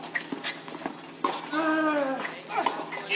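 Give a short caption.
A voice talking over a clay-court tennis match, with sharp tennis-ball strikes from the rallies.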